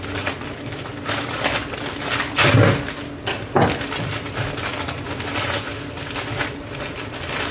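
Plastic packaging crinkling as it is cut open and handled, with a soft knock about two and a half seconds in and a sharper tap just after.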